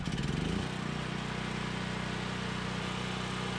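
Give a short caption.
Harbor Freight portable gas generator being started.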